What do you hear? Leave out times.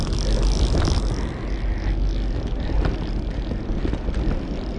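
Wind rumbling on a body-worn action camera's microphone over the rush of the river, with a few sharp knocks from the rod and line being handled.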